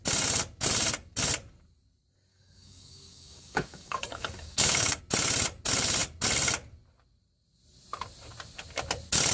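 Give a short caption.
Impact wrench on a socket driving the front differential pinion nut in short trigger pulls: three runs of about five to seven quick hammering bursts, with pauses between, as the nut is eased up to its alignment marks.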